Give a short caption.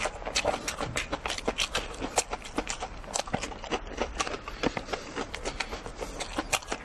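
Close-miked eating sounds: crunchy chewing of crispy breaded nuggets, a dense, unbroken run of crackles and wet mouth clicks.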